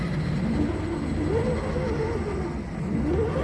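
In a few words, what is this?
RC car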